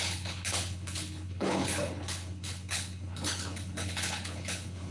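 Light knocks and clicks of a sheet-metal car roof skin being lifted and carried onto the car's body shell, with a sharp knock at the start and a louder thump about one and a half seconds in. A steady low hum runs underneath.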